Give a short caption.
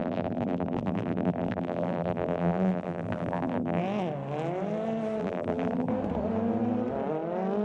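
Rally cars racing past on a circuit, their engines revving up and dropping back again and again through gear changes, with two or more cars sometimes heard at once.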